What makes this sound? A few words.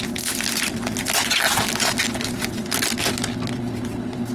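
foil wrapper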